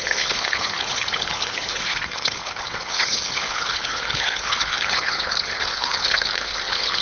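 Eggs frying in hot oil in a wok: a steady sizzle with frequent small crackles and spits.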